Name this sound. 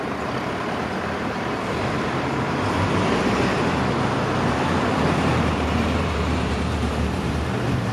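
train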